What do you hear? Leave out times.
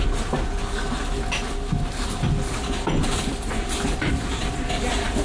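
Scattered knocks and clatter of passengers getting up and moving about inside a stopped passenger car, over a steady hum.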